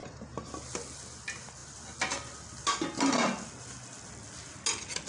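Aluminium pressure cooker lid being worked open and lifted off: a few metal clicks and scrapes, loudest about two and a half seconds in, with another sharp click near the end, over a faint steady hiss.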